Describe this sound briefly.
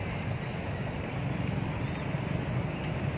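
Steady outdoor background noise: a low, even rumble, with a few faint short chirps high above it.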